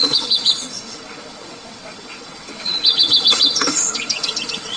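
A songbird singing outdoors. A short burst of quick repeated high notes comes at the start, then a longer phrase about three seconds in that runs on into a string of short rising notes.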